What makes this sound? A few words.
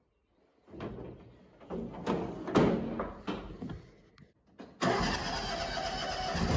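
lawn mower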